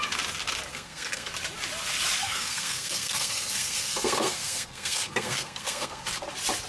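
Twigs and dry palm fronds crackling and hissing as they burn in a small cylindrical wood stove, with many sharp pops throughout. A brief louder sound about four seconds in.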